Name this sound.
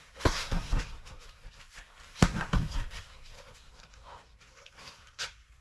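punching dummy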